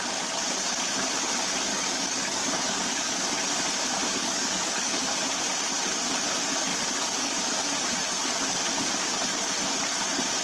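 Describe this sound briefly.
Small waterfall pouring off a rock overhang in thin streams and drops, splashing into a shallow pool: a steady, bright hiss of falling water.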